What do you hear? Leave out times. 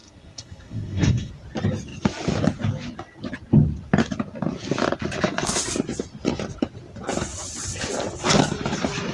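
Hands handling and opening a cardboard product box.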